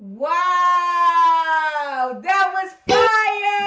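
A person's long, high-pitched excited vocal cry, a held 'whoo'-like squeal of about two seconds that falls slightly in pitch near its end. Two shorter cries follow about a second later.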